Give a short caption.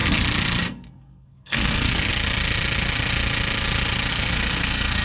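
DeWalt XR cordless impact wrench hammering on a rusted shock mounting nut.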